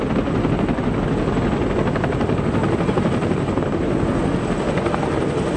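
Military helicopters flying overhead in formation, led by a tandem-rotor Chinook, their rotors giving a steady, fast, chopping beat.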